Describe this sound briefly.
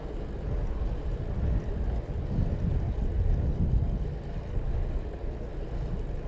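Low, gusting rumble of wind on the microphone while cycling, swelling and fading.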